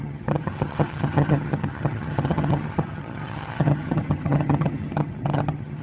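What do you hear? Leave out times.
Fireworks display.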